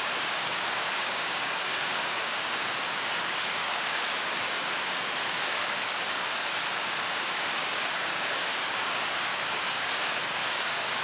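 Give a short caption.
Heavy rain falling steadily onto floodwater covering a road, a dense, even hiss of drops splashing on the water's surface.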